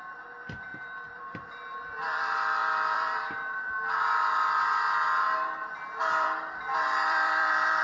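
Sound-equipped model diesel locomotive in Santa Fe paint blowing its recorded multi-note horn through its small onboard speaker: two long blasts, a short one and a long one, the grade-crossing signal. Before the horn, a steady running hum with a couple of sharp clicks about half a second in.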